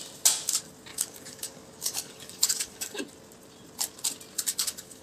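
Crisp panipuri shells being cracked open and crunched by two people eating fast: a scatter of short, sharp crackles and clicks.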